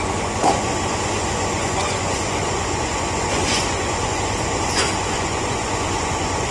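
Timber boards being laid on the road: a sharp wooden knock about half a second in and a softer one about four and a half seconds in. Underneath, a steady engine hum from idling heavy machinery.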